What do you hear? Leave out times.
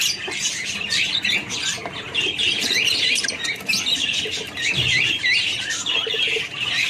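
Several Fischer's lovebirds chattering: a dense, unbroken stream of high-pitched chirps and squawks.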